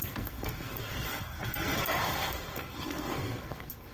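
A few sharp knocks and scuffs in the first second, then rustling of clothing and a backpack against stone and a phone camera, as someone scrambles out onto a rooftop.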